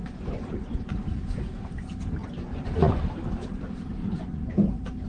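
Boat engine running steadily, a low hum under a rumbling background, with a few short knocks about halfway through and again a little later.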